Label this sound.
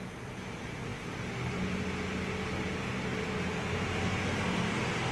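motor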